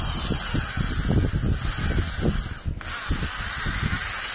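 Corded electric hand drill with a newly replaced front spindle bearing, run in two short bursts: the motor's high whine rises and falls in pitch near the start and again from about three seconds in, cutting out briefly in between. Low knocks from the drill being handled sound underneath.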